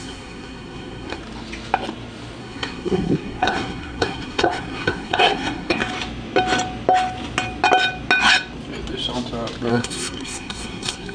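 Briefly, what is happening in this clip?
A metal spoon clinking and scraping against a skillet and a plate as cooked apple pieces are served out, with scattered knocks, a few short ringing clinks and a steady low hum underneath.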